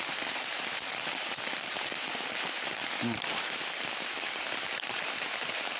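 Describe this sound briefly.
Steady rain falling, with scattered sharper drop ticks close by.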